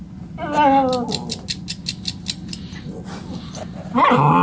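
An Alaskan Klee Kai giving soft howls to get another dog's attention: a short falling howl about half a second in, then a louder wavering howl near the end. Between them comes a quick run of about five clicks a second.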